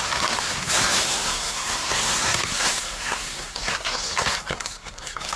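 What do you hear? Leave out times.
Plastic trash bags, bubble wrap and paper rustling and crinkling as hands dig through the bags of a dumpster's contents, a continuous rummaging racket.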